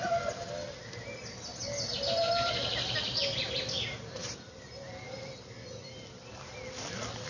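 Songbirds singing in woodland trees, with a fast run of high chirps in the middle, over a faint steady background.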